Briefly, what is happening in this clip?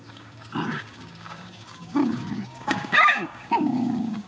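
Two young dogs play-fighting, giving four short barks and vocal outbursts.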